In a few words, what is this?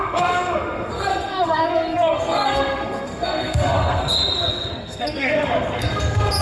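basketball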